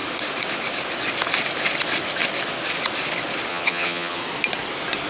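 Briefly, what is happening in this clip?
Knife blade scraped down a ferrocerium fire-starting rod over a pile of wood shavings.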